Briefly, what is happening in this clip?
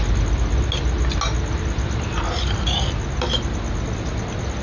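Metal spoons clink sharply against ceramic bowls and a steel basin as coloured agar jelly mixture is scooped and poured, over a steady low hum.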